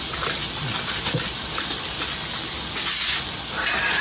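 Sausage patties sizzling in a frying pan, a steady fine crackle with scattered small pops, and a short rustling hiss about three seconds in.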